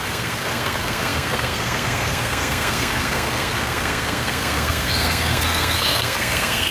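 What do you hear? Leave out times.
Steady rain falling on leaves.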